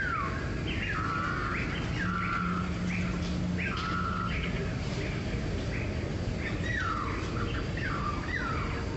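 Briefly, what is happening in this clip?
Animal calls.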